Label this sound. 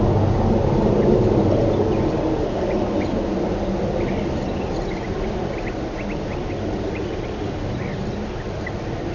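animal call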